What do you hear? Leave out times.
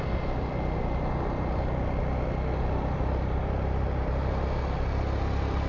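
Motor scooter engine running steadily while riding, with wind and road noise.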